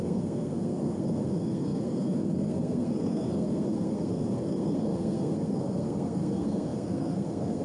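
Steady low outdoor background noise with a few faint, scattered high chirps.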